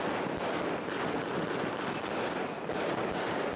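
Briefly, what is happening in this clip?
Zena Gold Box 70-shot consumer fireworks cake firing in a continuous barrage.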